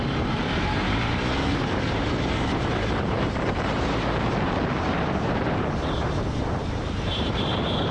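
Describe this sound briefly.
Motorcycle riding through heavy city traffic: a steady rumble of engine and road noise.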